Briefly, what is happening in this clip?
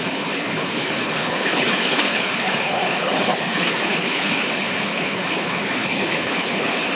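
Passenger coaches of a departing locomotive-hauled train rolling past on the rails, with wheel and rail noise and a thin, high wheel squeal.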